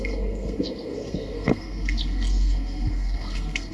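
Outdoor ambience: faint bird chirps over a steady low hum, with one sharp click a little under two seconds in.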